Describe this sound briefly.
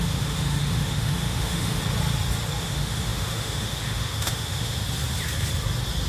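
Forest ambience: a steady high-pitched insect drone over a constant low rumble.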